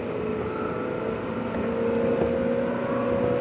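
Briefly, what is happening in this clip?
Electric train running with its traction motors whining, the pitch rising steadily as it accelerates, over the rumble of wheels on the rails, heard from inside the passenger car.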